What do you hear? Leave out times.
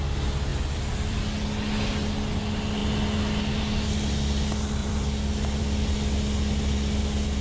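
Propeller-driven light aircraft's engine and propeller droning steadily, heard from inside the cockpit during level flight.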